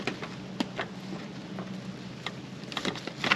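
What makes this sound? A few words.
campfire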